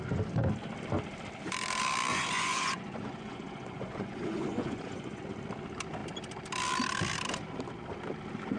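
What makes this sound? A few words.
fishing reel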